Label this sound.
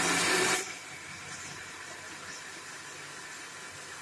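blender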